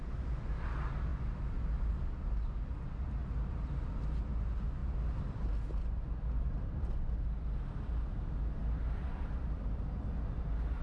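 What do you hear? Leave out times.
Steady low rumble of a car driving slowly through town streets, engine and road noise heard from the car, with a couple of brief fainter swells of higher noise.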